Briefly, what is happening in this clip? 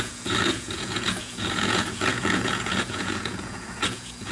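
Hand-held rotary tool with a small burr grinding into briar pipe wood in short, irregular scratchy strokes, carving a rough texture into the bowl's surface.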